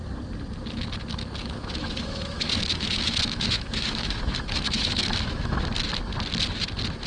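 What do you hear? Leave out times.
Motorcycle riding along at road speed: wind buffeting and crackling on the bike-mounted camera's microphone over the steady low drone of the engine.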